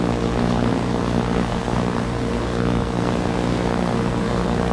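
A small electric motor running steadily, a pitched hum with a fast low pulse.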